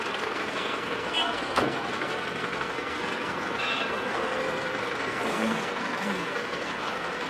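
Steady road traffic noise with vehicle engines running and indistinct voices; a single sharp knock about one and a half seconds in.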